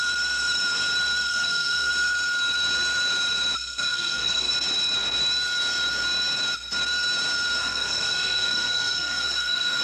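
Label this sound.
steam whistle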